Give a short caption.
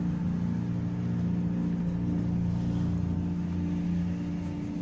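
Machinery of a paper egg tray production line running with a steady, low, pitched drone that shifts slightly in pitch now and then.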